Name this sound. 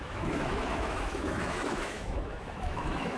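waves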